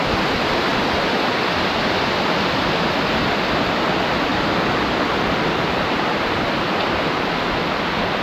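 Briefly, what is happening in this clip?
Rushing water.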